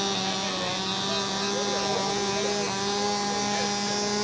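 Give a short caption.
Tiny two-stroke model glow engines, the eight Cox Tee Dee .010s of a Hughes Hercules model, running together with a steady high-pitched buzz.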